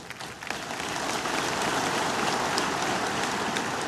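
A large congregation applauding: a dense, steady clatter of many hands clapping that builds over the first second and then holds.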